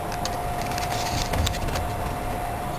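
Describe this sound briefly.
Battery-electric pickup truck driving at road speed, heard from inside the cab.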